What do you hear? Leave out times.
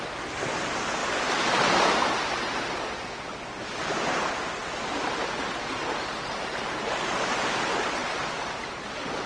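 Small waves breaking and washing up over the sand at the water's edge.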